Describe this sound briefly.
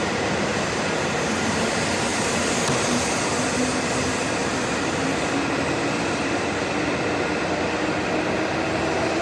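E7/W7-series Hokuriku Shinkansen train pulling out of the station and gathering speed.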